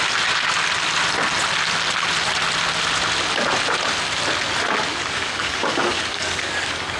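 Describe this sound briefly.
Heavy dump truck's diesel engine running as the truck rolls slowly on wet pavement, with a steady hiss over it.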